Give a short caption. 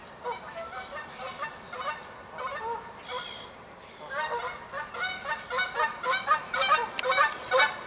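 Canada geese honking.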